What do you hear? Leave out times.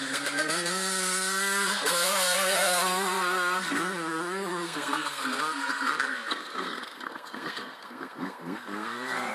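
Honda CR125 two-stroke motocross bike engine revving hard, its pitch climbing, dropping and wavering over and over as the throttle is worked and gears change.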